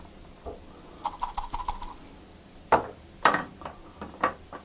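Light clicks and taps: a quick run of small clicks about a second in, then four separate sharp taps roughly half a second apart.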